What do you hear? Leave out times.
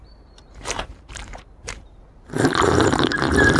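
A few soft knocks.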